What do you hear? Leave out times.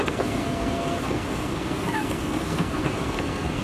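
Mahindra Earthmaster backhoe loader's diesel engine running steadily under load as the backhoe arm digs soil, with a whine that comes and goes and a few short clanks.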